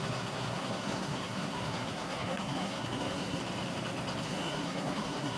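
Steady hum and hiss of a reef aquarium's running equipment: pumps and moving water. A single sharp click sounds about two and a half seconds in.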